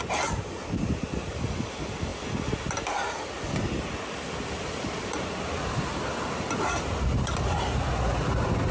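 Metal spoon clinking and scraping against a metal cooking pot while sauce and pork ribs are spooned out, with about five sharp clinks spread through, over a low rumble.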